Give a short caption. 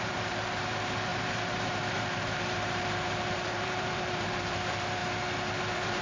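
Tractor engine running steadily under load, driving a PTO forestry mulcher whose rotor is shredding standing poplar trees. There is a constant whine over a dense roar, with no breaks or pitch changes.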